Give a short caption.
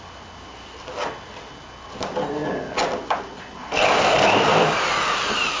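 Corded electric drill boring quarter-inch holes through thin plywood hull panels.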